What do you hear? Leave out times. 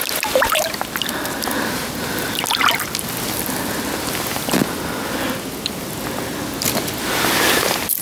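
A hand working on wet thin ice: irregular bursts of sloshing surface water and crunching, crackling ice.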